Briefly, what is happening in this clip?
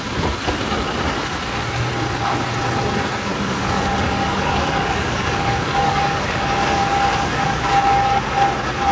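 Engine rumble of vehicles as they board a ferry.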